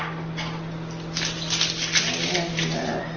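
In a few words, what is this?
onion peeling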